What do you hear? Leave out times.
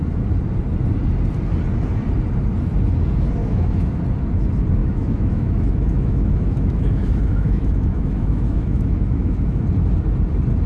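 Steady low rumble of a car driving at road speed, tyre and engine noise heard from inside the cabin.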